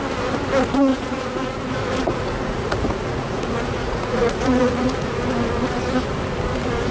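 Honeybees buzzing steadily over an opened hive. A metal hive tool knocks and scrapes against the wooden frames as they are pried loose, with the loudest knock about half a second in and a sharp click a little later.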